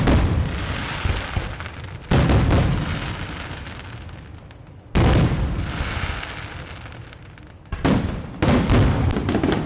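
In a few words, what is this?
fireworks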